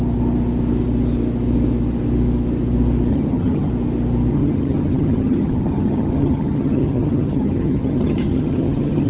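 Steady low drone of a party boat's engine running at an even pace, with a constant hum that does not rise or fall.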